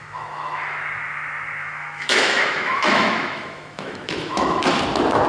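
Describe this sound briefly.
A soft breathy hiss.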